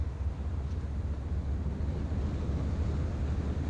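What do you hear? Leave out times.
Wind buffeting the microphone as a steady low rumble, over the wash of sea surf breaking on the rocks of a breakwater.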